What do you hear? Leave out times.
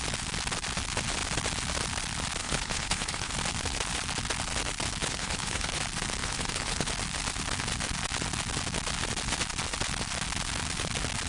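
Loud, steady static hiss close to full volume, even and unbroken throughout, with no voice or other sound heard through it.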